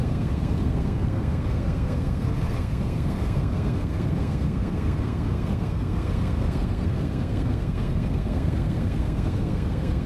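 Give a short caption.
Motorcycle under way at road speed: steady, heavy wind rumble on the microphone over the engine and road noise.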